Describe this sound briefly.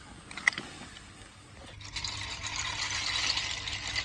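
Cooked snails in their shells being stirred in a wok and tipped with their cooking liquid into a mesh strainer.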